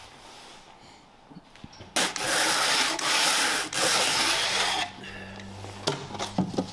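Wood being rubbed down by hand with a tool in about three long rasping strokes. Then comes a quick run of sharp knocks and taps over a faint low hum.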